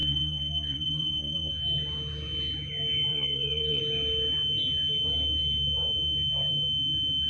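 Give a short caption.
Piezo buzzer of a homemade rain alarm sounding one continuous high-pitched tone, triggered by water bridging the foil strips of the sensor plate.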